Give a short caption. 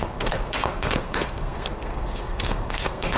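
Tarot cards being gathered and reshuffled by hand.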